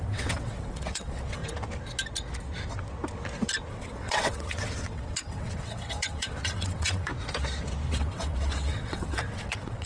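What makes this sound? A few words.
machine, hex key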